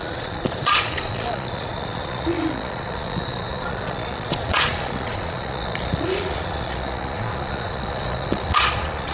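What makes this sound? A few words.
softball bat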